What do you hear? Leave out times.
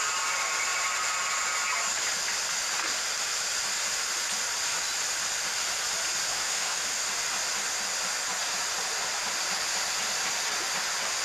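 Steady hiss of escaping steam from a steam locomotive.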